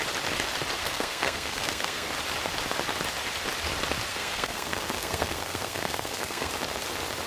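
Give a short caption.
Heavy rain falling steadily on the forest and on a tarp awning, with a few sharper taps standing out now and then.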